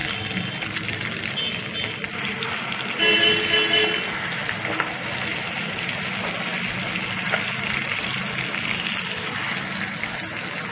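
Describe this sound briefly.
Marinated fish steaks sizzling steadily as they shallow-fry in hot coconut oil in a pan, a constant crackling hiss.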